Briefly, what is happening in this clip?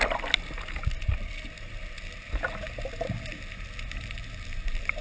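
Water sloshing and gurgling against a GoPro in its waterproof housing as it is dipped under the surface.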